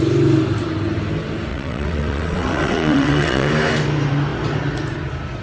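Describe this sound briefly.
A motor vehicle engine running with a low steady hum.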